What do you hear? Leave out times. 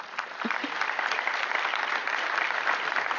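Large audience applauding.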